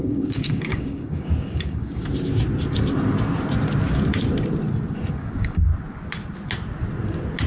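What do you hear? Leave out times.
Clicks, taps and scraping of a screwdriver and gloved hands prying a plastic hose connector loose in an engine bay.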